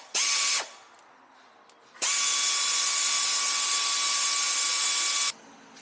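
Pneumatic air ratchet running out transmission pan bolts: two short bursts, then one long run of about three seconds, a steady high whine over the hiss of the air.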